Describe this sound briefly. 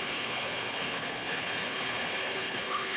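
Miyano ANX-42SYY CNC turning center running a cutting cycle: a steady mechanical whine with several held tones over a dense hiss of spindle and cutting noise, and the chatter of voices behind it.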